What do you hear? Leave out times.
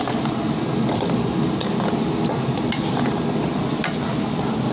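Cooking at a fried-chicken stall: oil bubbling and sizzling in a cauldron, with frequent clinks of tools.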